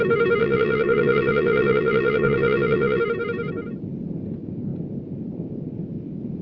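An eerie, rapidly warbling tone, bell-like with many overtones, holds steady and then stops about three and a half seconds in. A low rumbling drone is left underneath.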